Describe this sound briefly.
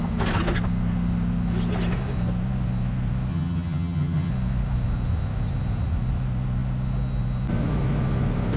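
An engine runs steadily with a low, even drone.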